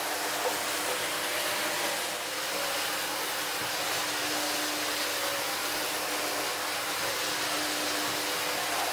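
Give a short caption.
Shark DuoClean upright vacuum cleaner running on a hard tiled floor, picking up spilled dry debris, a loud steady motor noise with a humming whine.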